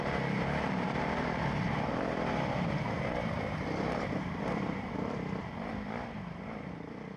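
A 2013 Yamaha YZ250F's single-cylinder four-stroke engine on a trail ride, heard from a helmet camera, rising and falling in pitch with the throttle. The sound fades out over the last few seconds.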